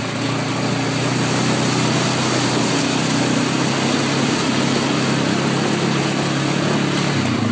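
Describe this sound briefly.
Off-road vehicle engine running at low trail speed, its pitch rising and falling with the throttle.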